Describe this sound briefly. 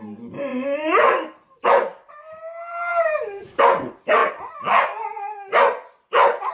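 A boxer and a husky barking and howling at each other in play: short sharp barks mixed with long drawn-out calls that slide up and down in pitch.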